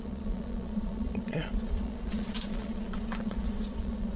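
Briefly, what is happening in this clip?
A few light clicks and taps of small plastic model-kit parts being handled and fitted together, over a steady low hum.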